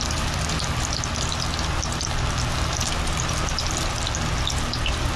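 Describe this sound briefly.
Floured chicken fingers frying in hot oil in a small electric cooker pot.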